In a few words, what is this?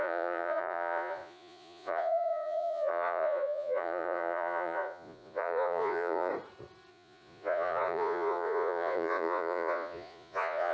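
dog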